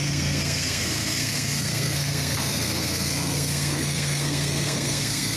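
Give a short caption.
Pressure washer's gas engine running at a steady pitch, with a constant hiss.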